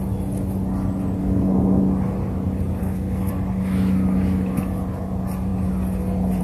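A steady engine hum that swells a little in loudness a couple of times.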